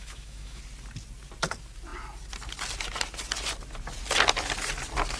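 Paper crinkling and rustling in several short bursts as a registered letter's envelope is opened and the letter unfolded. The loudest rustle comes about four seconds in.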